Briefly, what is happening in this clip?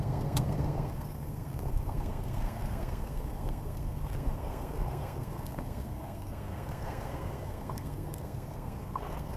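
Steady wind buffeting the microphone over the wash of water along the hull of a J-35 sailboat under sail.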